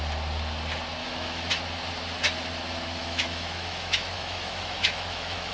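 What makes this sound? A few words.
motor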